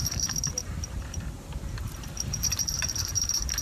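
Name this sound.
fishing reel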